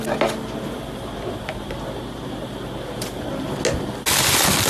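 Plastic bag crinkling loudly as it is shaken to coat microwaved potato pieces in potato starch, starting about four seconds in. A few light knocks come before it.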